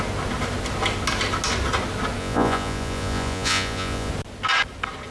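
Small clicks and taps of plastic mounting pins being pushed into holes in a plywood printer frame plate. Two sharper clicks come near the end.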